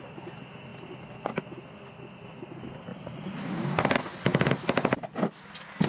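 Hammer striking a wooden chair frame, driving freshly glued joints together: a quick run of sharp knocks starting about three and a half seconds in, then a few single blows.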